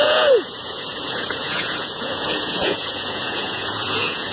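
Floodwater gushing in a steady rush as it drains away. Right at the start, a short squeal rises and falls in pitch and is the loudest sound.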